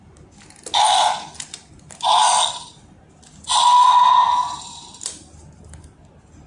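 Three short raspy roars, the last one the longest and loudest, made as the Scorpios Rex toy dinosaur is played with.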